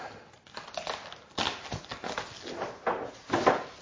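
Styrofoam packing blocks being handled and turned over: a scatter of light knocks and rubbing scrapes, several times.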